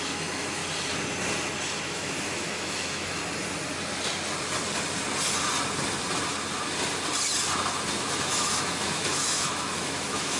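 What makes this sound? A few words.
air compressor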